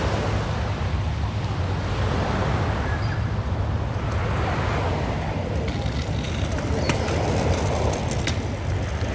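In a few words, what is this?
waves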